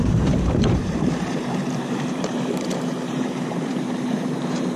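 Bow-mounted electric trolling motor running with a steady hum, and a low rumble underneath that drops away about one and a half seconds in.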